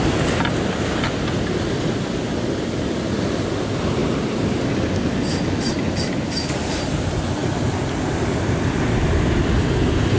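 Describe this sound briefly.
Sea surf washing against the shore, a steady rushing that swells and eases, with wind buffeting the microphone.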